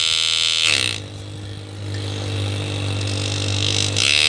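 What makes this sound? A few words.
engraver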